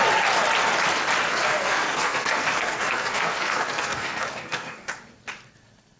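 Audience applause in an auditorium. The clapping dies away over about five seconds, ending in a few last scattered claps.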